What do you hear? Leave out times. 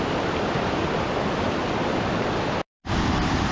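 Steady rush of flowing water from a mountain stream and waterfall.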